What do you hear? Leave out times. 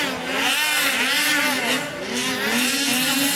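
A pack of two-stroke snocross race snowmobiles at full race pace, several engines overlapping, each pitch rising and falling as the sleds throttle through turns and jumps.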